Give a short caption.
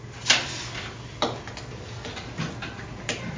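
Irregular clicks and knocks of pencils, pens and books handled on classroom desks.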